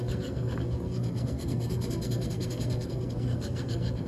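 Felt-tip marker scribbling quickly back and forth on a paper card, colouring in a small shape: a faint, rapid run of scratchy strokes over a low steady hum.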